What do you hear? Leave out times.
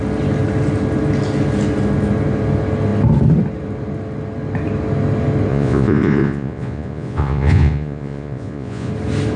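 Kitchen clatter: about five short knocks of cookware and utensils over a steady hum.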